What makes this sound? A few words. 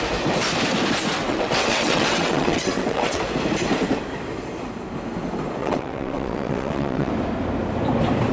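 passenger train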